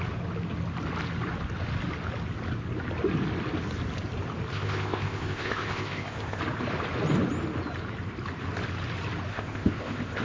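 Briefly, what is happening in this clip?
Steady low hum of distant ship engines carrying across the water, with water lapping and splashing at the shore now and then.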